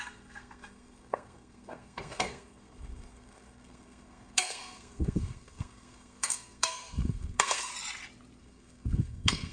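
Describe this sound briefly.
Metal cooking utensils scraping and clinking against a pan and dishes in irregular strokes, with a few dull knocks, typical of food being spooned out of the pan to serve.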